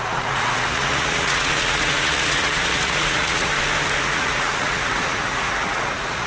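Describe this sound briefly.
Onboard sound of a radio-controlled model plane in flight: the motor and propeller running with a steady hum under the rush of air past the camera.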